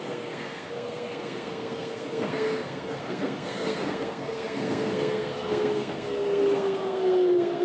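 Keikyu N1000-series electric train with a Siemens GTO VVVF inverter: the inverter and traction motor tone slowly falls in pitch as the train slows into a station, over the rumble of the wheels on the rails.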